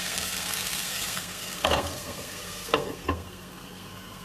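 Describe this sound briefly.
Chopped onion, chilli and tomato sizzling in a non-stick kadai.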